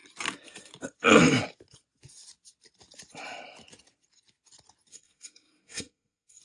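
Bowman baseball cards being flipped through by hand, one sliding off the stack over the next, giving short papery swishes and light clicks. A louder brief rustle comes about a second in, and a sharp click near six seconds in.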